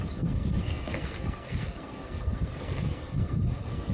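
Wind buffeting the microphone: a low rumble that comes and goes in irregular gusts.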